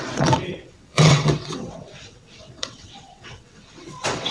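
Serving utensils scraping and knocking against a stainless-steel mixing bowl as a chopped salad is tossed. The loudest knock comes about a second in, followed by quieter scrapes, a single small click and a few more scrapes near the end.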